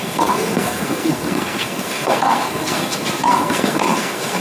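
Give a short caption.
Tennis rally on a clay court.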